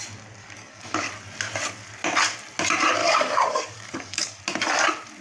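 A perforated metal ladle stirring and scraping thick palkova (milk reduced with sugar until it has set into a lump) around a pressure-cooker pan. The scraping strokes are irregular, starting about half a second in and coming thicker after that.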